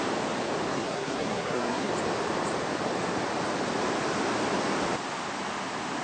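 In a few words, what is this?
river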